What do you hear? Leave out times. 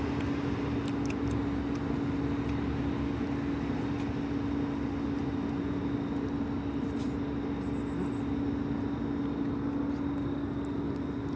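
Steady drone of an idling vehicle engine, one constant low hum that does not change, with a few faint clicks over it.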